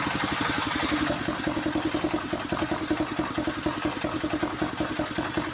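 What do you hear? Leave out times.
Stationary engine running steadily with a regular beat, driving a belt-driven circular saw table that is ripping mahogany boards.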